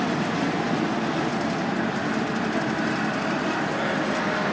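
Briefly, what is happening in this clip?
Steady running noise heard inside a city transit bus at highway speed: engine and road drone, with a faint whine that slowly drifts down in pitch.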